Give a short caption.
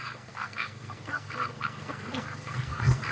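A flock of white Pekin ducks quacking in many short, overlapping calls.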